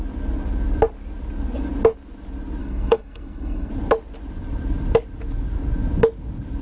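An adze chopping into a wooden log, one sharp blow about every second, seven in all, as the rough shape of a mask is blocked out and the bark is cut away.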